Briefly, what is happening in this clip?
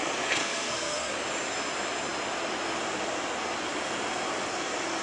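Canadair CRJ-200 regional jet's turbine engines on the ground during engine start: a steady rush of jet noise with a faint high whine.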